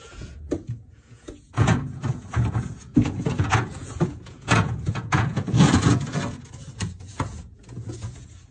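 Handling noise: irregular knocks, clatter and rubbing as the door and plastic door shelves of a mini fridge are handled.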